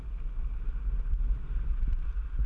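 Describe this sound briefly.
Mountain bike rolling downhill on a dirt and gravel fire road, heard from a handlebar-mounted camera: a steady low rumble of wind and vibration, with many small clicks and rattles from the bike over the rough ground.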